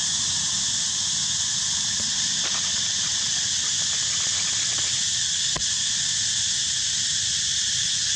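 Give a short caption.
Dense forest insect chorus.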